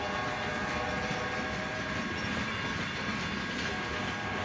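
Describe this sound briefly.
Freight train rolling past a grade crossing, with steady wheel-on-rail noise and clicking over the rail joints.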